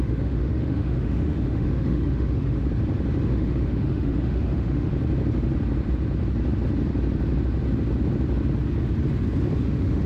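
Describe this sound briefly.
Ducati Monster 821 Stealth motorcycle's L-twin engine running at a steady speed: a dense, even low rumble with no revving or gear changes.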